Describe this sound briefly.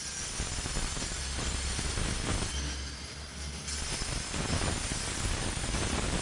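Handheld angle grinder grinding a white stone elephant statue: a loud, steady hiss of the disc on stone.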